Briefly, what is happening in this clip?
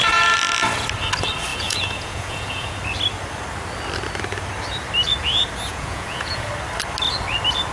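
Birds chirping in short calls throughout.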